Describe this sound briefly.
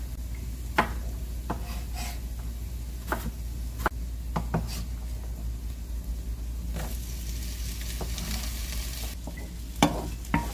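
Kitchen prep sounds.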